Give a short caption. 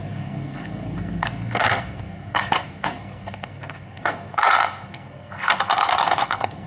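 Hands handling and opening small plastic candy containers and wrappers: irregular clicks and snaps of plastic, with short bursts of crinkling and rattling of small hard candies.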